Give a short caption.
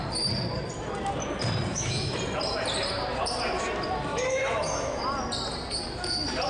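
Basketball bouncing on a hardwood gym floor during play, with spectators' voices calling out and talking in a large echoing hall.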